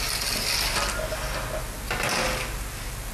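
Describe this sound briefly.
Kitchen handling sounds: a few light knocks and rustles.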